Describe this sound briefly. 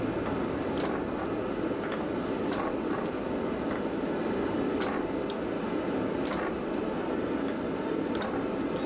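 Forging press running with a steady mechanical rumble as its die squeezes a glowing Damascus steel billet.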